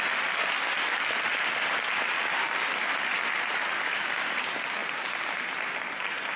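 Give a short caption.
Audience applauding in an ice rink arena.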